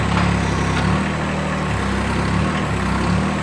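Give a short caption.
John Deere 1025R compact tractor's three-cylinder diesel running steadily.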